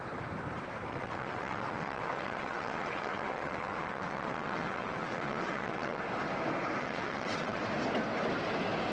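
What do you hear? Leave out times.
A passenger train hauled by a Class 52 Western diesel-hydraulic locomotive running into the station alongside: a steady rumble and clatter of coach wheels over the rail joints.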